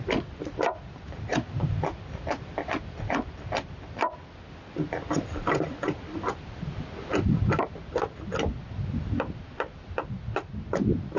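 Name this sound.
machete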